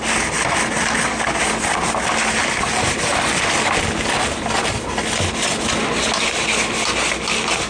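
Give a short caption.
Paper napkin rubbing baby oil over the hard plastic of a 1983 GI Joe Skystriker toy jet.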